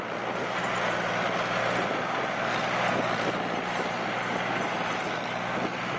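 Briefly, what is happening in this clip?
Diesel farm tractor engines running steadily under load while rotary tillers work the soil. The sound shifts at each cut between tractors.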